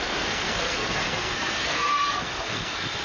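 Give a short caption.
Steady noisy background din of a busy roadside food stall, with faint voices mixed in.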